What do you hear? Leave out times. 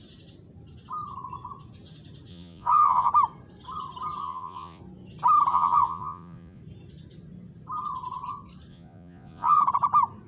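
Zebra doves (perkutut) cooing.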